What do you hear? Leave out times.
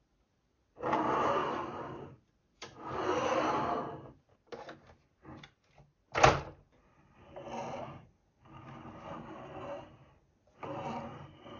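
Plastic toy camper van rolled back and forth across a tabletop by hand.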